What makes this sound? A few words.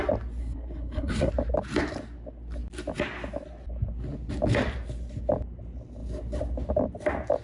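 knife cutting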